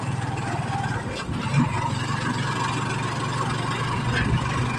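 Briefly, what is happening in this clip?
Engine of a small open-sided vehicle running steadily as it drives along a road.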